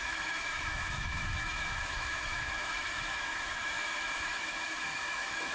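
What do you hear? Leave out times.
Steam locomotive letting off steam.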